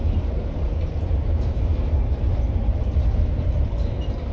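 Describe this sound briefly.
Scania N230UD bus's engine and road noise heard from inside the passenger cabin while it travels at speed.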